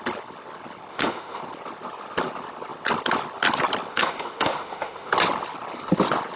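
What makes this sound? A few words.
computer mouse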